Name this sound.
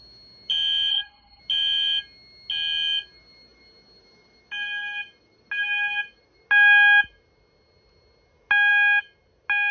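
fire alarm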